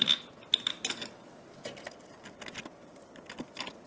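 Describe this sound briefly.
Close handling of a small 3D-printed compressor block in gloved hands: rubbing and scraping against the plastic housing.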